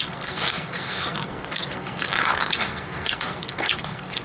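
Close-up eating sounds: food being bitten and chewed, with several sharp clicks and taps scattered through.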